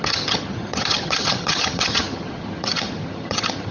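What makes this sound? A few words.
toy watch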